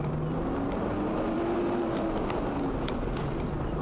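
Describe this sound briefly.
A truck's engine and road noise, loud and steady from inside the cab as it creeps along in traffic.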